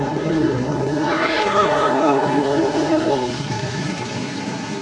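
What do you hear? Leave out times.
A diesel-hauled passenger train sounding a long horn blast as it approaches.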